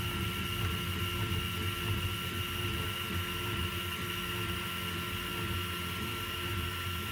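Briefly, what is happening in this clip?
Prusa i3 3D printer printing the first layer of a job: the stepper motors whir and buzz as the print head moves back and forth, over a steady whine.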